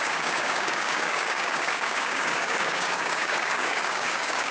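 A studio audience applauding: many hands clapping in an even, steady patter.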